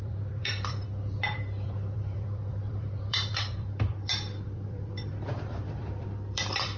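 A utensil clinking and tapping against a mixing bowl, about six sharp clinks spread out, as the almond-flour and starch mixture is combined with whipped egg whites. A low steady hum runs underneath.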